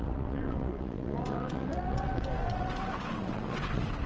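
Wind noise on a skier's action-camera microphone at the top of a steep slope. Voices call out in long, gliding shouts over it, with a few sharp clicks in the middle.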